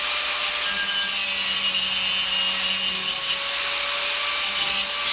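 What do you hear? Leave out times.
Angle grinder spinning up and cutting through a sheet-steel computer case side panel.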